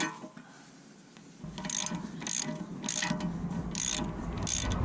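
Hand socket ratchet clicking in short runs, about six back-swings well under a second apart, as it unscrews an axle drain plug. A low rumble runs underneath.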